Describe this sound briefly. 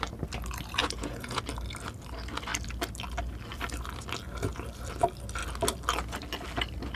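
Close-miked chewing and biting: wet, irregular mouth sounds and clicks of a person eating a frankfurter sausage.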